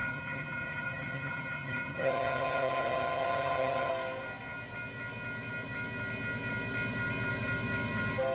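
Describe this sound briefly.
Union Pacific locomotive horn sounding two long blasts, a short one and a final long one: the standard grade-crossing signal of an approaching train. Under it the rumble of the passing empty coal train grows louder.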